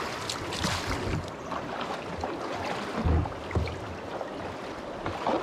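River water rushing over rocks above a rapid, heard from a kayak, with the paddle dipping and splashing and a few low thumps.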